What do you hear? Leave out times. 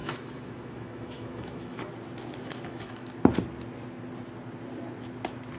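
LP record jackets in plastic sleeves and cellophane being handled and swapped: scattered crinkles, taps and sharp knocks.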